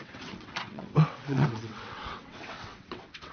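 A man grunting and breathing hard with effort as he hauls himself up through a hole in a concrete bunker roof, with a short exclamation about half a second in.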